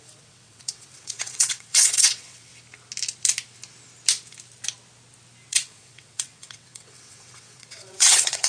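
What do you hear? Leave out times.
Foil wrapper of a Pokémon booster pack being torn open and crinkled by hand.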